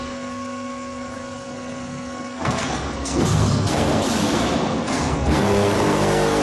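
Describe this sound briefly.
Concrete block making machine working through a cycle: loud knocks and thumps of its moving parts.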